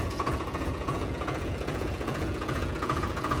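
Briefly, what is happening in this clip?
Swaraj 744 XT tractor's three-cylinder diesel engine running steadily with a diesel clatter, growing a little louder as it goes. A few short sharp clicks sound over it.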